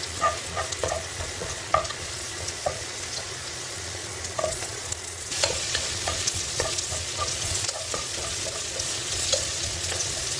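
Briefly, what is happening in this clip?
Chopped garlic and ginger sizzling steadily in hot oil in a nonstick pot, while a wooden spatula stirs and scrapes against the pot with frequent short knocks.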